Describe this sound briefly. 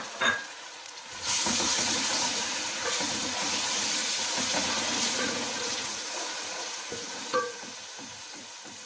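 Ginger-garlic paste sizzling in hot oil with fried onions in a metal pot as it is stirred with a wooden spoon.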